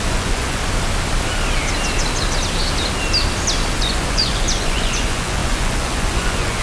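Wild songbirds calling over a steady background hiss: a few thin falling whistles, and a run of short high notes in the middle.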